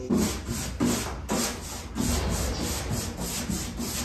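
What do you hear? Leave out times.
Paintbrush brushing chalk paint onto a thin plywood panel.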